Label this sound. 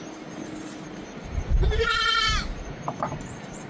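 goat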